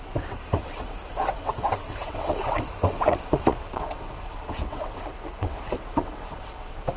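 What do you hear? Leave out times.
Plastic fairing panels of a Yamaha Tracer 700 being worked loose and handled.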